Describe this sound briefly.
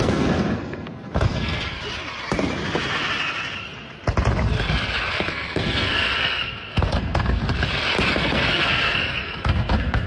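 Daytime fireworks.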